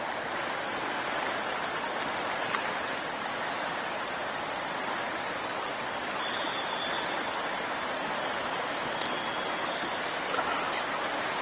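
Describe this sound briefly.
Steady outdoor rushing noise, with a few brief faint high chirps and the odd click.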